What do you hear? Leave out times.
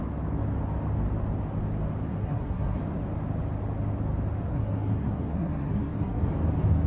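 Steady low drone of a passing limestone carrier's diesel engine, a hum of several constant low tones over a rushing background.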